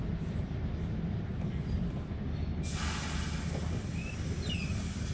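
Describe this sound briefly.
City bus heard from inside, its engine running with a steady low rumble.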